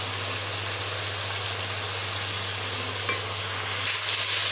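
Steady hiss of chicken and potato curry simmering in a steel pot on a gas flame, under a constant low hum. About four seconds in the sizzling grows louder, and the wooden spoon gives a light knock against the pot.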